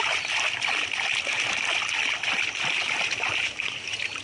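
Water splashing and sloshing in a drum as a hand swishes a cast net through it, with many small splashes; the splashing dies down near the end.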